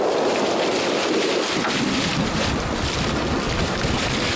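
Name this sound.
wind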